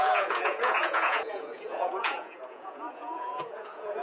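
A man's voice talking for the first second and a half, then a single sharp knock a little over two seconds in, followed by quieter open-air background.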